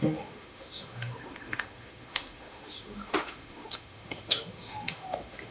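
Scattered small clicks and wet smacks, roughly one a second, from chewing and from handling a grilled cuttlefish on a banana leaf, with a brief low sound right at the start.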